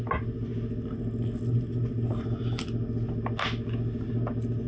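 Small metal parts of a motorcycle front brake master cylinder and its aluminium lever clicking and tapping as they are handled and the lever is taken off its pivot. The clicks are scattered and short, the sharpest about two-thirds of the way through, over a steady low hum.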